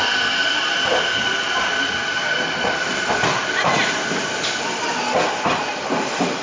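Electric commuter trains standing at a station platform, giving off a steady high-pitched whine. A few sharp clunks come about three and a half and five and a half seconds in.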